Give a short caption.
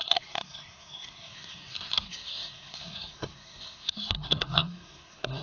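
Handling noise on a body-worn camera: irregular knocks, clicks and cloth rubbing against the microphone as the camera shifts against a shirt.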